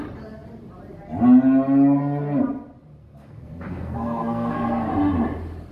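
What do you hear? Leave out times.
Cattle mooing.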